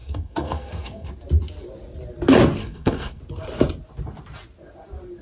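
A few separate knocks and clunks from handling an open front-loading washing machine, its door and drum. The loudest comes about two and a half seconds in.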